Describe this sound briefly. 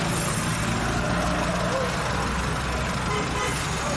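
Outdoor roadside sound of vehicle engines and road traffic, with indistinct voices in the background.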